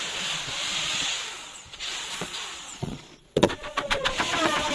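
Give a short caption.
Handheld electric power tool, a grinder-type sander, running on wood. Its whine sags in pitch and recovers several times as it is pressed in and eased off.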